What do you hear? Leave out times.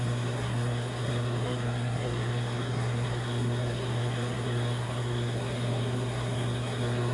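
Metal spatulas knocking a few times on a rolled-ice-cream cold plate.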